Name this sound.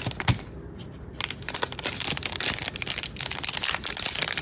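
foil wrapper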